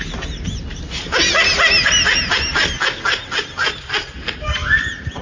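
A person laughing: a long run of quick ha-ha pulses that builds about a second in and fades toward the end.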